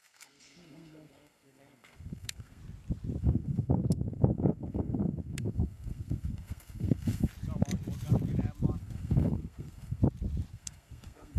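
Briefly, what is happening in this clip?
Gunfire on a weapons range: occasional sharp shots, first over near quiet.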